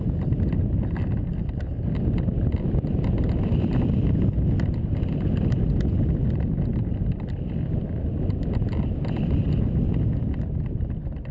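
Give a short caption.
Airflow buffeting a keel-mounted camera's microphone in hang glider flight.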